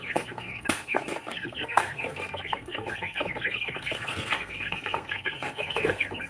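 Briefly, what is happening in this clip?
A flock of young Barred Plymouth Rock chickens cheeping continuously in a dense high chatter while feeding, with a few sharp taps among the calls.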